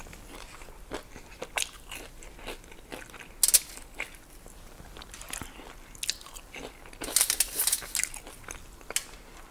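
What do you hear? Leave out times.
Close-miked biting and chewing of a breaded vegan chicken tender: a steady run of small, irregular crunches.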